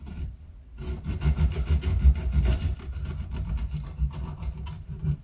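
Serrated bread knife sawing back and forth through a dense, crusty homemade loaf, starting about half a second in: a rasping scrape with dull knocks on the board.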